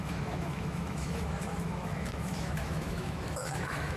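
Two dogs eating soft cake out of a cardboard box: wet chewing and licking with many small clicks, and one sharp click a little past halfway.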